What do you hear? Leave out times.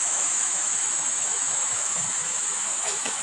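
Steady, high-pitched chirring of forest insects.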